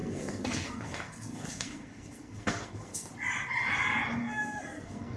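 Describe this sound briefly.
Squeaky rubber chicken toy squealing as a puppy bites and chews it.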